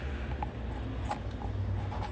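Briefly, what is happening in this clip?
Scraping, rubbing and a few sharp clicks of handling noise as the handheld camera is moved about, over a low steady street rumble.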